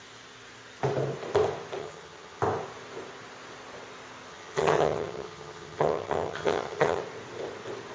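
Table-tennis balls clicking and clattering as a fan blows them off a tilted table and down the side rails: a run of light knocks in clusters starting about a second in, coming thicker near the end, over the faint steady hum of the electric fan.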